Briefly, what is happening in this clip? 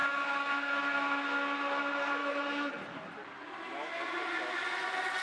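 Indy car Honda V8 engine at racing speed, a loud, steady high-pitched whine.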